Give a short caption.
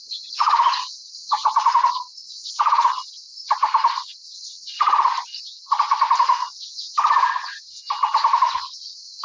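Taiwan barbet calling.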